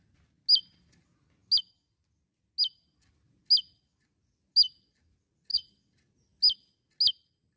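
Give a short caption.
Javan tesia singing.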